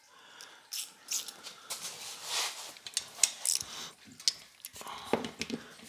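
Irregular small metal clicks and scrapes of a hand tool loosening the 10 mm bolts on an ATV engine's oil filter cover.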